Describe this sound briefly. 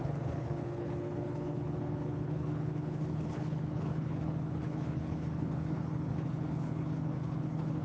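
Alexander Dennis Enviro400 bus with Voith automatic gearbox, heard from inside the passenger saloon as it pulls away.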